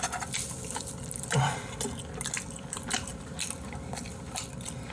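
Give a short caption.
Close-up chewing of grilled chicken skewer, with wooden chopsticks clicking and scraping as the meat is stripped off the skewer over a plate; many short sharp clicks.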